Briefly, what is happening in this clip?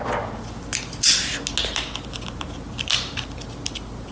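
AA batteries being pressed into a plastic battery holder: scattered sharp clicks and snaps of plastic and metal contacts.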